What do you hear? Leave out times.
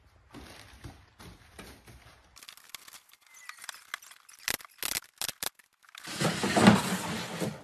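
Pneumatic staple gun driving staples into a corrugated cardboard box, sharp shots in quick runs of several at a time.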